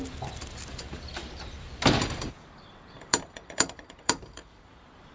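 A door bangs shut about halfway through, then a brass door knocker raps three times on a wooden front door, the knocks about half a second apart.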